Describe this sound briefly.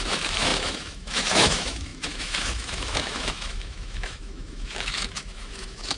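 Dry fallen leaves and pine needles rustling and crinkling in several short bursts as hands pick orange-cap boletes out of the leaf litter.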